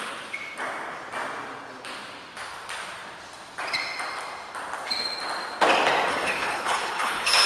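Table tennis rally: the celluloid/plastic ball clicking off the bats and the table at an irregular pace, many hits followed by a short high ringing ping. The hits grow louder in the second half, with a sharp one about five and a half seconds in.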